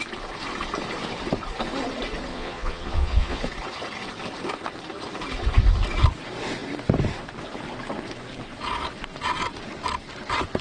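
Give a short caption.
Water running and splashing steadily.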